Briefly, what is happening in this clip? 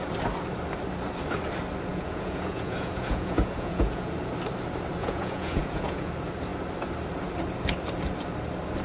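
Steady whir and hum of a running water-cooled GPU mining rig, its cooling fans and pumps, with scattered short clicks and scrapes of things being handled close by.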